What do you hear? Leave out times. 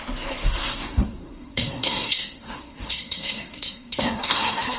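Plywood cabinet panels being handled and fitted together by hand: irregular wooden knocks and thumps, with scraping and rubbing as the panels are slid and clamped into place.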